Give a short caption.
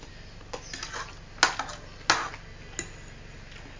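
A metal fork clinking and scraping on a plate while picking up noodles and cutting a meatloaf slice, with chewing in between. The clinks are irregular and sharp.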